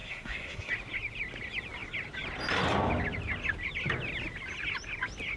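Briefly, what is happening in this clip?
A flock of young Ross broiler chicks peeping constantly in quick short falling chirps.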